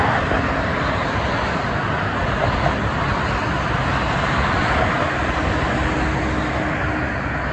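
Steady traffic noise from a busy multi-lane expressway: cars and trucks passing, tyres running on the road. Two short clicks come just after the start.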